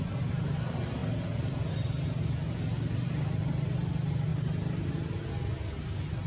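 A motor vehicle engine running with a steady low rumble. It grows a little louder around the middle and eases off near the end.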